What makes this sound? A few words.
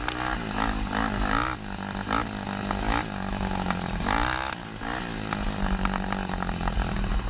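ATV engine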